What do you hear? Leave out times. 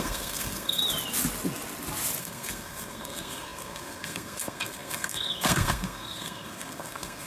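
Machete chopping into bamboo.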